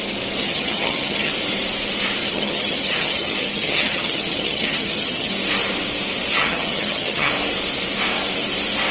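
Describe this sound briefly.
Steady engine-room machinery and ventilation noise with a constant low hum.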